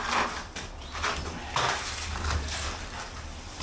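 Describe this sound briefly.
Cordless reciprocating saw cutting through an old French door frame in two runs.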